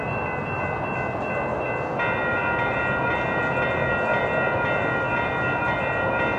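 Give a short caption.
Railroad grade-crossing warning bells ringing steadily.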